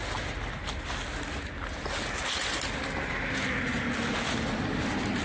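Footsteps and scuffs of someone walking over debris, with scattered clicks. One louder crunch or knock comes near the middle. A faint low drone joins in the second half.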